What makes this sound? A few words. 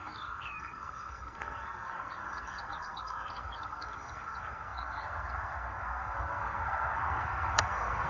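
birds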